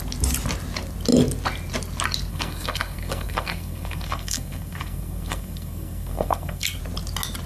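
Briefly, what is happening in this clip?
Close-miked chewing of a crunchy pickled-vegetable salad with herring: a steady run of small crunches and wet mouth clicks.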